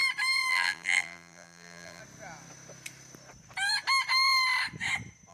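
Rooster crowing twice, about four seconds apart, each crow a loud call of about a second and a half.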